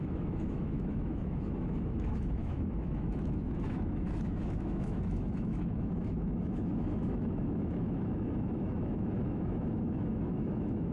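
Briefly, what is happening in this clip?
Cabin noise of an Airbus A320 taxiing after landing: a steady low rumble from the engines and the rolling aircraft.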